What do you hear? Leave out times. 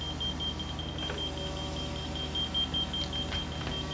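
Kubota KX71 mini excavator's diesel engine idling steadily, with a few sharp metal clicks scattered through.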